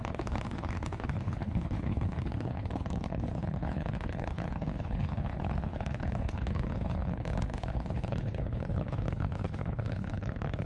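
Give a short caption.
SpaceX Falcon Heavy rocket's 27 Merlin engines at liftoff: a loud, deep, continuous rumble that takes on a harsh crackle.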